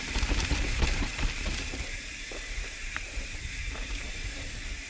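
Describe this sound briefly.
Mountain bike riding fast down a dirt singletrack, heard from an action camera on the bike or rider: a steady rush of wind and tyre noise with a low rumble and frequent clicks and clatters from the bike over roots and rocks.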